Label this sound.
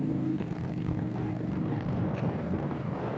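motorcycle engine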